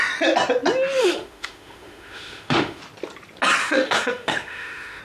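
A person coughing in several short bursts, with a brief strained vocal sound between, in reaction to hot spicy chicken; a single sharp knock lands about two and a half seconds in.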